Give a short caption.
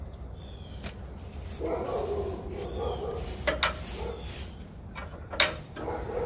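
A dozen or so irregular sharp clicks and knocks of steel hardware being handled as the eccentric cam bolt and cam washer are fitted into the front lower control arm mount of a Toyota 4Runner.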